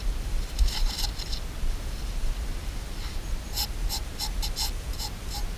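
Gloved hand rubbing soil off a rusted, freshly dug-up helmet: faint scraping, with a quick run of about ten short rubs in the middle.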